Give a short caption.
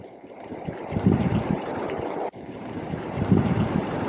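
A small creek running and splashing over rocks into a shallow pool, a steady rush that jumps abruptly in level a few times.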